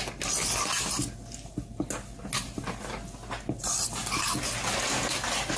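Spoon stirring a chopped croquette filling in a stainless steel bowl: faint, irregular scraping and clicking of metal on the bowl as the moist mix is turned over.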